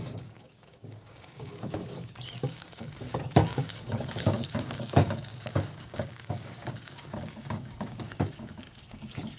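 Wheelbarrow rolling over rough gravel and stones, its wheel crunching and its load rattling in a dense run of irregular knocks.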